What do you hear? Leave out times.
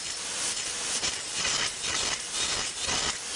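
CNC milling machine cutting a metal part with a small end mill: a steady hiss.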